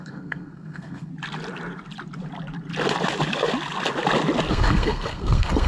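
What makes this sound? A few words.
fish splashing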